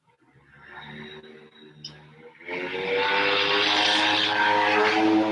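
A motor running with a steady pitched hum. It grows much louder about two and a half seconds in, its pitch rising a little and then holding, and it stops just at the end. Two light clicks come before it.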